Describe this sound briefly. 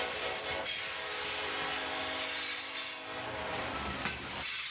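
A long freight train of coal hopper cars rolling by, with steady wheel rumble, clickety-clack over rail joints, and sharp metallic clanks and squeals now and then.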